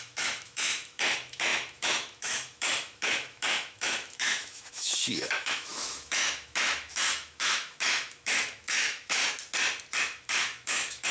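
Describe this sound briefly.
A hand-forged knife, made from a Heller farrier rasp, chopping into a 1x3 softwood board.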